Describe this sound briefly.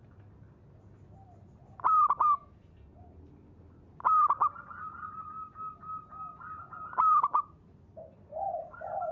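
Zebra doves (local perkutut) cooing.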